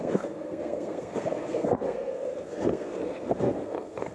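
Gravel bike riding over a leaf-strewn gravel and dirt track: a steady rush of tyres rolling and wind on the microphone, with a few knocks as the bike jolts over bumps.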